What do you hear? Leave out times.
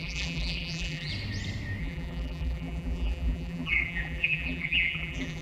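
Small birds chirping, several bouts of quick, high chirps with short pauses between, over a faint steady low hum.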